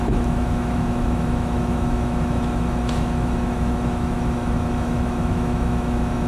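Steady room hum with a few constant tones beneath it, with a faint click about two and a half seconds in.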